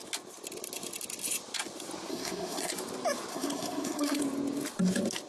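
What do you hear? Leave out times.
Hand tools at work on an engine's front end.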